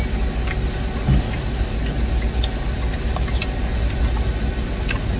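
A plastic spoon clicking and scraping in a plastic food container as rice is mixed into spicy stir-fried octopus, a scatter of light separate ticks over a steady low rumble.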